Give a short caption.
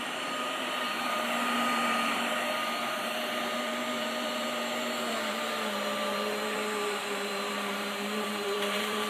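Eureka AirSpeed Exact bagless upright vacuum cleaner running on a rug: a steady motor hum and hiss.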